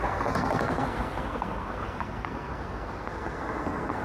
Trams, cars, traffic light clicks
Junction where traffic slaps over the tram rails, trams roar past and traffic lights click in their daily rhythm.